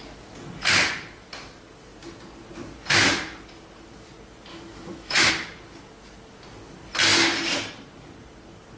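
Craftsman cordless drill-driver run in four short bursts, about two seconds apart, driving screws into an aluminium carriage plate.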